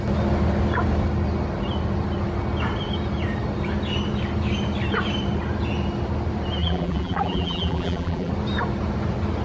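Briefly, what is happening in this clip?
Scattered short bird calls and peeps over a steady low background hum.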